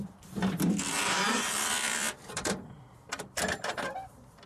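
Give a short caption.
Hood of a John Deere 770 compact tractor being unlatched and swung open by hand: a series of sharp clicks and knocks.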